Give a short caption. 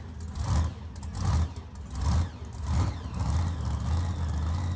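Grave Digger monster truck's engine running loudly.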